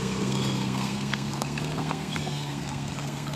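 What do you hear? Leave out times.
A vehicle engine running steadily.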